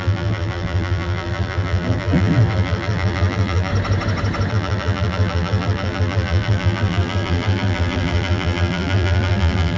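Single-cylinder reproduction 1880s steam engine (3-inch bore, 4-inch stroke) running steadily on steam from its vertical boiler, with a fast, even beat. A brief falling tone sounds about two seconds in.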